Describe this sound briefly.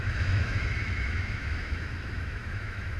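Airflow buffeting the microphone of a camera carried by a paraglider pilot in soaring flight: a steady rumbling wind noise that swells and eases with the gusts.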